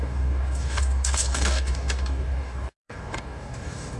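Light rustling and a quick cluster of crisp clicks from die-cut glitter cardstock strips being handled, a little over a second in, over a low steady hum. The sound drops out completely for a moment about three seconds in.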